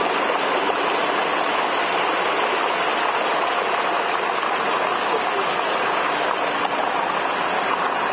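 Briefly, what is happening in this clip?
Car tyre driving through shallow floodwater over a road: a steady splashing hiss of water thrown up by the wheel.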